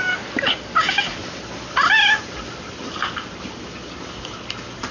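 Cat meowing: a string of short meows, the loudest at the very start and about two seconds in, with fainter ones between and after.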